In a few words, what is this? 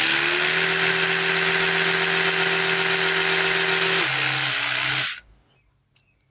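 electric toothbrush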